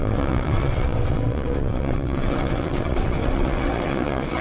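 Jet engines of a large military cargo plane running on the runway: a loud, steady, deep rumble.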